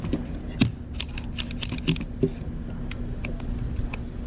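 Fuel pump nozzle being worked in a car's filler neck: a quick run of sharp plastic clicks, then a few scattered ones, over a steady low hum from the pump as fuel flows.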